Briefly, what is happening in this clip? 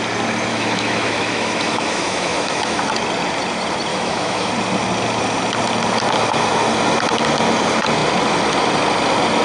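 Passenger canal boat's engine running steadily as the boat pulls out of a lock, a low hum that slowly grows louder.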